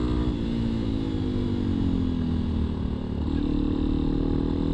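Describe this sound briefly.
Yamaha Tricker's 250 cc air-cooled single-cylinder engine under way.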